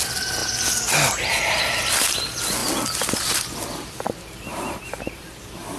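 Rustling of clothing close to the microphone and a few light clicks and knocks as someone handles an open wooden beehive, with a few faint chirps late on.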